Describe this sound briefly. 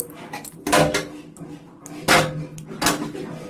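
Scattered clicks and taps.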